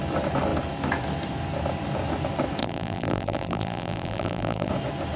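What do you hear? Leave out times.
Cables and plastic parts being handled inside a machine: scattered light clicks and rustles over a steady hum.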